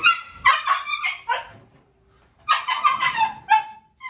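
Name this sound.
dog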